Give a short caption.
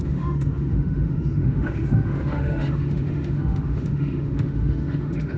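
Cabin noise of a jet airliner rolling along the runway after landing.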